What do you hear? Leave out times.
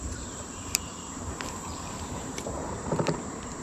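Insects giving a steady, high-pitched buzz, with a few light clicks and knocks.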